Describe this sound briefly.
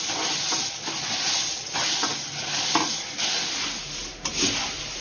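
Puffed rice being scooped with a steel ladle out of a steel platter into a hot steel kadhai to dry-roast it: a continuous rustle and rattle of the light grains, broken by repeated scrapes and clinks of the ladle against the metal.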